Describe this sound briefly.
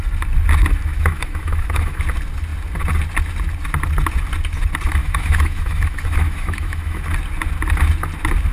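Mountain bike descending a rocky dirt trail at speed: tyres crunching over loose stones and the bike rattling and clattering over the bumps, with wind rumbling on the microphone.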